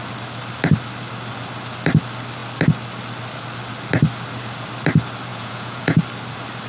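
Computer mouse button clicked seven times at roughly one-second intervals, each click a quick press-and-release pair, making repeated clicks with the magic wand tool to add to a selection in a photo editor.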